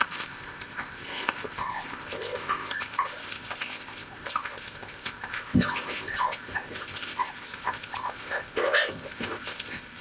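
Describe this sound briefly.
Three-week-old poodle puppies giving short, high squeaks and whines now and then as they play, with small knocks and scuffles of paws and toys on the floor.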